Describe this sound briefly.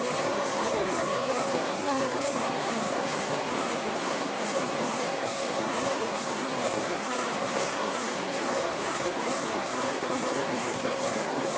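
EcoStar industrial washer extractor running with water and washing churning in its drum: a loud, steady machine hum with a quick, even pulsing throughout.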